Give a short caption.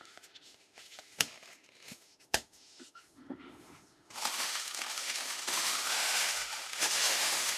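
Baseball cards handled in gloved hands, giving a run of sharp clicks and snaps.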